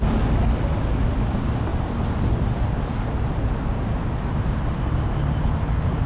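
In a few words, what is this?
wind noise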